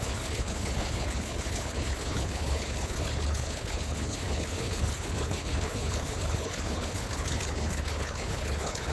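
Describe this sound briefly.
Vought F4U Corsair's Pratt & Whitney R-2800 radial engine running at low power while the plane taxis, a steady low rumble with propeller noise.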